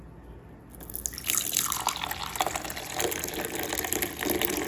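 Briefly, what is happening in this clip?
Hot milk tea poured in a thin stream into a white teacup, splashing and frothing as the cup fills.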